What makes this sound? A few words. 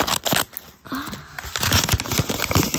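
scissors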